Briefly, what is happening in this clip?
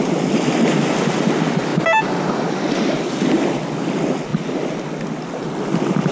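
Small waves washing onto a sand-and-pebble beach, swelling and falling away several times, with wind on the microphone.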